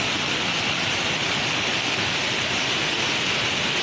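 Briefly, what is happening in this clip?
Rainstorm: heavy rain falling in a steady hiss.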